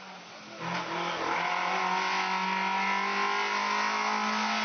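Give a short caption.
Small hatchback rally cars at full throttle, engines revving hard up through the gears and lifting off between corners, the pitch climbing and dropping back many times as they pass.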